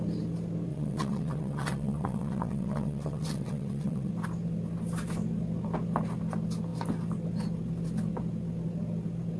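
Hand and fingers rubbing wet epoxy resin across a painted canvas: faint, scattered scratchy strokes and light ticks over a steady low hum.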